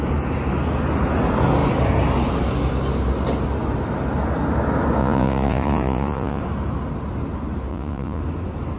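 Road traffic passing close by: a steady rumble of cars, with one car swelling past about one to two seconds in and another about five seconds in.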